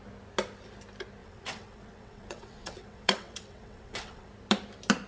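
About a dozen irregular sharp taps and knocks of a utensil and a hard plastic container as whipped egg-white fluff is scooped out onto a lined baking tray, the loudest pair about four and a half seconds in. A faint steady hum runs underneath.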